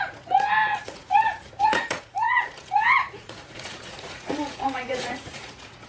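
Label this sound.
wrapping paper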